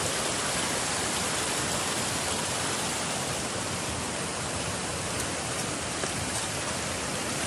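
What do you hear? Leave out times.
Shallow stream running over rocks and stones: a steady rush of water.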